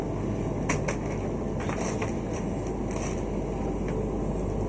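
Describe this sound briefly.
Steady low mechanical rumble, like a running vehicle or machinery hum, with a few faint clicks over it.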